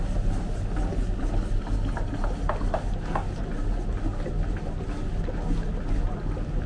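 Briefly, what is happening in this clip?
Electric stirring machine's motor running steadily, its shaft turning saffron sugar syrup in a copper bowl for sohan.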